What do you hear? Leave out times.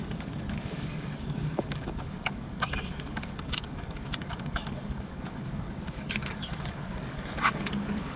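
Scattered metallic clicks, knocks and light clinks as a car stereo head unit with a steel mounting bracket is handled and offered up to the dashboard opening, over a low steady hum.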